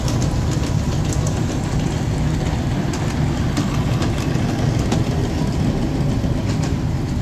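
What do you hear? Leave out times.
Aristo-Craft G-scale 0-4-0T model locomotive and two coaches running on brass track: a steady low hum and rumble from the motor and wheels, with scattered sharp clicks.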